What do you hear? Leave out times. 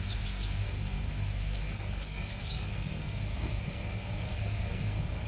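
Small birds chirping a few times, short high calls that slide in pitch.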